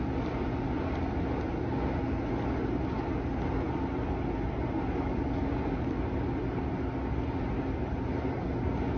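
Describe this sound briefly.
Inside an MTR Tung Chung line A-train running at speed: the steady rumble of wheels on rail with a constant hum from the running gear.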